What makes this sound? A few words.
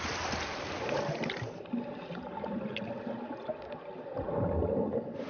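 swimmer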